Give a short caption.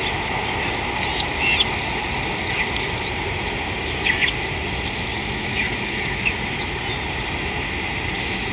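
Open-air wildlife ambience: a steady high insect drone over a soft hiss. Short, sharp bird calls are scattered throughout, a handful standing out above the rest.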